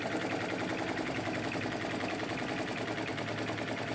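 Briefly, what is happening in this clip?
Hu SH-02 flame-licker vacuum engine running, its cam-worked brass shim valve and crank making a rapid, even clatter that goes on without a break.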